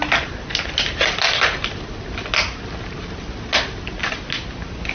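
Handling noise from a clear plastic bag and the small item in it: irregular sharp crinkles and clicks for about four seconds, loudest about one and a half seconds in.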